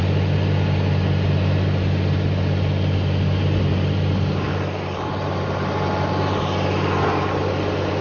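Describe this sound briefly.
Oliver 1855's turbocharged six-cylinder diesel engine running steadily.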